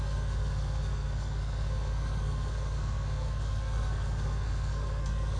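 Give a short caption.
1999 GMC C6500 truck's 7.4-litre V8 gas engine idling steadily, with a thin steady whine over the deep engine note.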